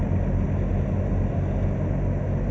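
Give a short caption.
Bobcat A300 skid steer's diesel engine idling steadily.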